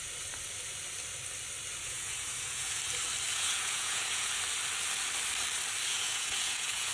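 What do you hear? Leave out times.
Slices of raw pork frying in a hot nonstick pan.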